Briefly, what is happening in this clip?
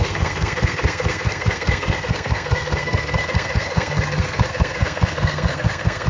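1945 Wolseley WD2 single-cylinder petrol stationary engine running steadily with an even, regular exhaust beat while it drives a Lister domestic water pump by belt.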